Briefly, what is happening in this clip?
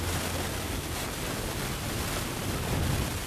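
Honda CG 160's single-cylinder four-stroke engine running at low road speed under heavy wind rush on the microphone.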